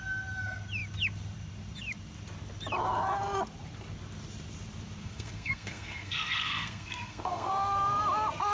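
Chickens calling and squawking: a held call early on, a few short rising chirps, another call just before the middle, and a long wavering call in the last two seconds.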